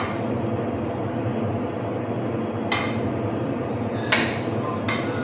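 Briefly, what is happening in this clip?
A serving spoon clinking against china plates: five short sharp clinks at uneven intervals, the first faint, some leaving a brief ring, over a steady low hum.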